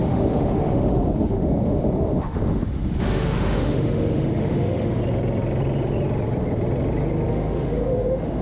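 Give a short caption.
Go-kart running hard on an indoor track, heard from on board: a steady loud rumble with a fainter whine that rises and falls in pitch as the kart speeds up and slows for corners.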